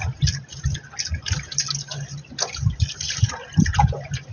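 Water lapping and splashing against the hull of a small fishing boat: irregular small splashes, drips and knocks over a low rumble.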